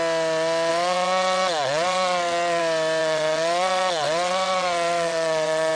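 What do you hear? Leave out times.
Two-stroke chainsaw ripping a log lengthwise.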